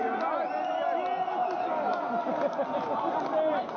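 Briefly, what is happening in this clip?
Spectators at a football match shouting and cheering over a goal, many voices overlapping.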